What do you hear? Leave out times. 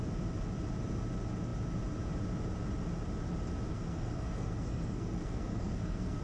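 Helicopter in flight, a loud, steady drone with a constant whine on top of a deep rumble.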